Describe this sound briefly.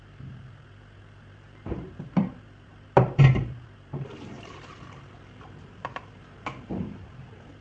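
Irregular knocks and clatter of a wooden spoon, a plastic bowl and a steel pot against a stainless steel sink as chopped rape greens are rinsed, with a few louder bangs.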